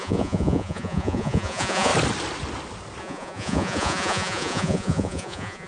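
Seaside wind buffeting the microphone over the wash of surf, the noise swelling in surges roughly every two seconds.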